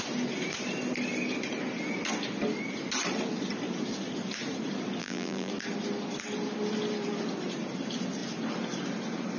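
About nine sharp, irregular clicks, the loudest a third of the way in, from a caged plain prinia (ciblek sawah) moving about its perches in a bamboo cage.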